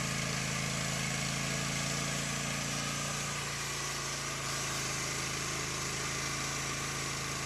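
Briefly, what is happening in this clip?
Wood-Mizer LT-15 Wide portable band sawmill running, its gas engine and band blade cutting through a walnut log.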